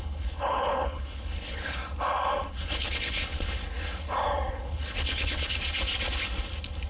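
Rustling and crinkling of a nylon sleeping bag and tarp as someone shifts about, with three short breaths about a half, two and four seconds in.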